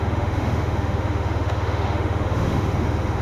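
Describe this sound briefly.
Motorcycle engine idling steadily with the bike standing still, an even low hum that does not change.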